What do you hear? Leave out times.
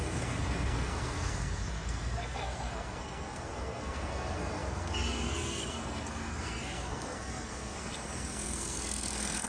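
Roadside traffic: a steady low rumble of passing cars.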